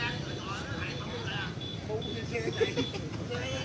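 Steady low rumble of passing motorbike traffic, with people's voices calling out over it.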